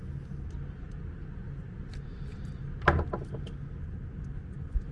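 Small clicks from handling a plastic mains plug and a screwdriver, with one sharp clack about three seconds in and a lighter knock near the end, over a steady low hum.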